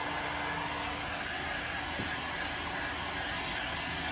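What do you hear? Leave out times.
Handheld electric heat gun running steadily, a constant rush of blown air with a faint steady hum, drying freshly applied water-based coloured stain on wooden panels.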